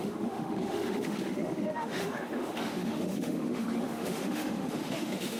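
Pond water splashing and sloshing as a fishing seine net is dragged through the shallows and hauled in by hand, with several men talking over it.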